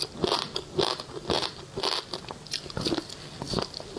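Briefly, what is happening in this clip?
Chewing and biting frozen passion fruit pulp, ice set with the fruit's seeds, giving a run of sharp crunches in quick succession, picked up close by a clip-on microphone.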